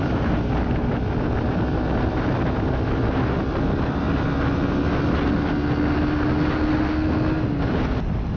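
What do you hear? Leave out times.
Motorcycle engine cruising at about 70 km/h, with heavy wind rumble on the microphone.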